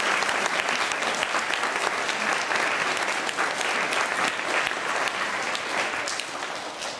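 An audience claps together in sustained applause. The clapping dies away near the end.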